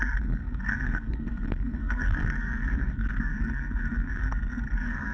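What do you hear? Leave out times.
Wheeled dog-training rig rolling steadily over a wet forest trail behind a team of sled dogs: a continuous rumble and rattle with scattered clicks.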